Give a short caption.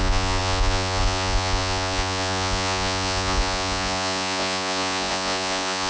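Steady, loud rushing noise with no distinct events.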